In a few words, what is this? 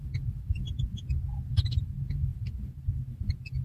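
nestling birds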